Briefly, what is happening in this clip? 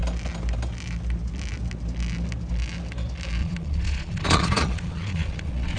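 Rustling and crackling handling noise from a phone being held in clothing and gloves, over a low steady hum.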